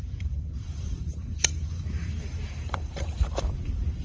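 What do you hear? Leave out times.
Wind buffeting the microphone in a steady low rumble, with a small wood fire crackling over it: scattered sharp pops.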